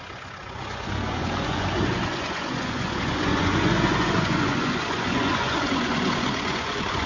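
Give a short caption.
Kubota tractor's diesel engine working under load while the tractor is bogged down in deep mud.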